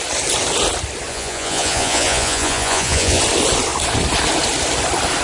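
Wind buffeting the microphone in uneven gusts over the hiss of small waves washing on the shore.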